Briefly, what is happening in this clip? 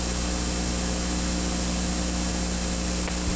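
Steady electrical hum and hiss with no game sound audible.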